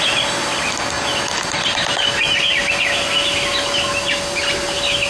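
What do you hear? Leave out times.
Birds chirping and twittering in a garden.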